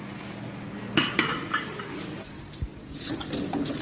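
Spoons and glass serving bowls clinking: a few sharp clinks with a short ringing tail about a second in, a dull knock near three seconds, and more quick clinks near the end.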